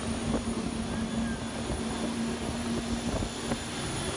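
Coast Guard boat running under way at speed: a loud, steady rush of engine and water noise, with a steady hum that drops out about three seconds in.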